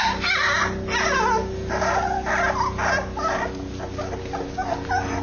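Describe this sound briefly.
Kuvasz puppies play-fighting.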